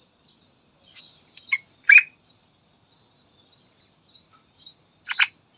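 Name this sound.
bulbul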